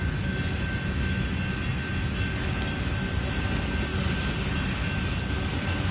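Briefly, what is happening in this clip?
Union Pacific mixed freight train rolling slowly past, a steady rumble of autorack and tank cars on the rails. A thin steady whine runs over the rumble.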